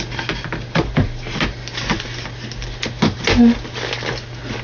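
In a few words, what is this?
box pieces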